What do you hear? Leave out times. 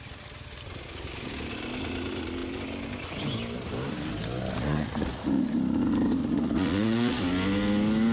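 Enduro dirt bike engine revving up and down again and again.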